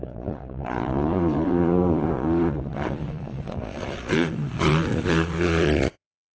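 Rally motorcycle engine revving hard as the bike rides past, its pitch rising and falling with the throttle and getting louder about a second in, then climbing steeply about four seconds in. The sound cuts off abruptly about six seconds in.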